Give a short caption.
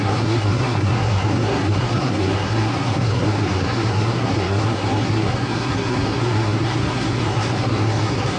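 Steady rumble of trains in motion: the passenger train rolling along while the cars of a long Canadian National freight train pass close alongside, heard from inside the passenger train's dome car.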